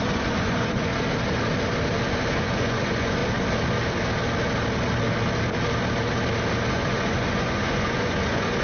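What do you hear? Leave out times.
1933 Chevrolet truck's 194 cubic-inch six-cylinder engine running steadily while the truck drives, heard from inside the cab.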